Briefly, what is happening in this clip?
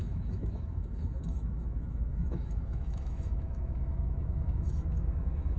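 Steady low rumble of a car's idling engine heard inside the cabin.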